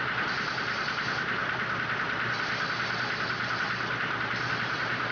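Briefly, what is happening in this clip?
M-fold paper towel folding machinery running with a steady, dense mechanical drone.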